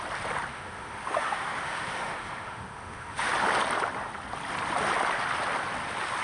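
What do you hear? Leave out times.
Small waves breaking gently and lapping on a sandy beach, heard close up. Each wash swells and fades.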